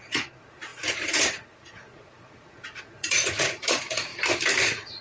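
Small objects rustling and clattering as they are handled on a desk while a wooden pointer stick is fetched, in several short bursts with quiet gaps between.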